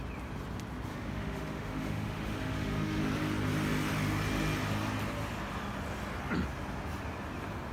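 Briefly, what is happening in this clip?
Road traffic: a motor vehicle passes close by.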